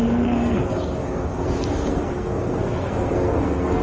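City street traffic noise: a steady low rumble of vehicles, with a short steady tone lasting under a second at the start.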